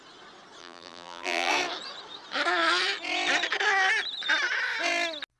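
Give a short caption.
African penguins calling: a few short, spaced-out calls.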